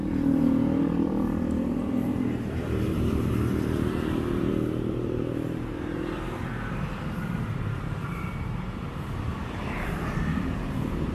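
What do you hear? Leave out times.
Street traffic: vehicle engines running and passing close by, rising and falling.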